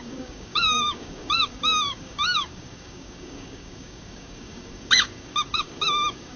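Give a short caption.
Hand-blown predator whistle squealing in quick bursts of short, high-pitched cries, some bending downward, imitating a distressed animal to draw in a fox.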